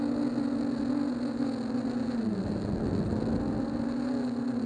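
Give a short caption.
Onboard sound of a mini quadcopter's four 1804 2400 kV brushless motors and 6x4.5 propellers in flight.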